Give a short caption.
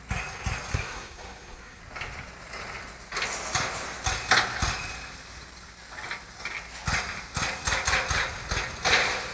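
Irregular footsteps and scuffs of someone walking over a debris-strewn concrete floor, in short runs of steps, with wind rumbling on the microphone.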